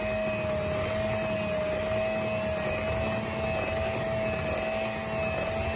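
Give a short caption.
Handheld electric mixer running steadily, its beaters whipping a thick pie batter in a bowl.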